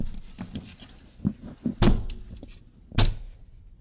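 Knocks and bangs on a hotel room door: a few light knocks, then two loud bangs about a second apart.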